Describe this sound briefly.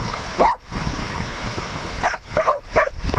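Dogs barking and yipping in rough play: runs of short, sharp calls.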